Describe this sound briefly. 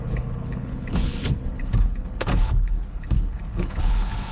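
A car running with a steady low rumble.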